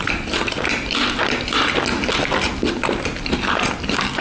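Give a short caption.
Close-up chewing of a bagel with cream cheese, cucumber and arugula: a steady run of small wet clicks and crackles from the mouth, with a few sharper clicks.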